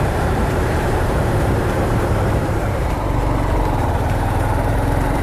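Motorcycle engine running while the bike is ridden at road speed, with wind rushing over the microphone; the engine note settles into a steady hum about halfway through.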